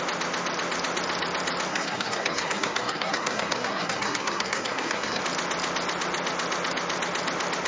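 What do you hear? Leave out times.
Industrial multi-needle embroidery machine stitching at speed, a rapid, steady, even clatter of needle strokes as it sews sequins and rattail cord onto fabric.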